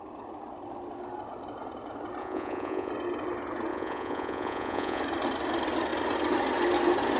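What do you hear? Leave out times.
Diesel locomotive hauling passenger coaches past: its engine grows louder as it draws level and goes by.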